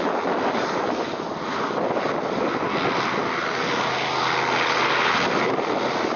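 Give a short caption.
Christy 463 PC hovercraft running fast on open water.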